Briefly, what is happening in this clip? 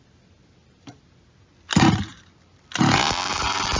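Large-scale gas RC buggy's small two-stroke engine: a short burst as it is pull-started.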